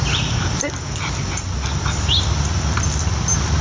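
A young German Shepherd puppy whimpering: a few short, high, rising whines.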